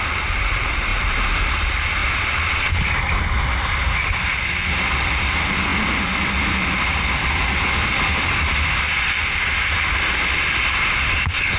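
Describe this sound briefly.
Freefall wind rushing loudly over the microphone.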